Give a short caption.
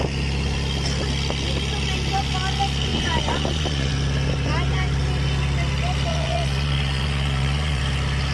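A boat's engine runs steadily with an even low hum, while people chat over it.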